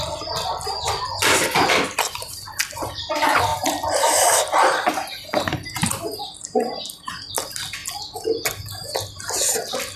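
Close-miked wet chewing and lip-smacking of someone eating rice and salted fish with their fingers: irregular short clicks and squelches.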